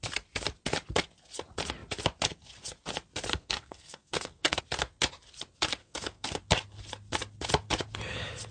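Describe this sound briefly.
Deck of oracle cards being shuffled by hand.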